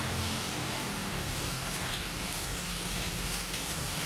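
High-pressure gas wok burner running at full flame: a steady hiss with a low rumble underneath.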